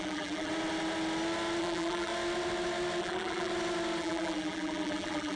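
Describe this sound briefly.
ZMR250 racing quadcopter's brushless motors and propellers whining as it flies, heard up close from the onboard camera.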